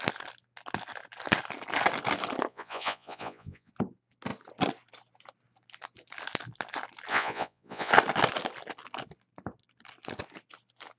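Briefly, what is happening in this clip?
Trading-card pack wrappers crinkling and tearing as packs are opened and handled, in irregular bursts with short pauses between them.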